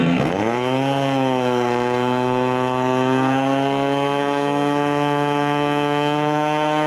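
Fire-sport portable motor pump's engine revs up to full throttle about half a second in and holds at high, steady revs. It is pumping water out through the hoses once the suction hose has been coupled.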